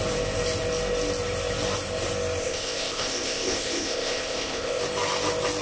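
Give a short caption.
Starq W3A electric pressure washer running steadily: a constant hum from its motor and pump together with the hiss of the high-pressure water jet.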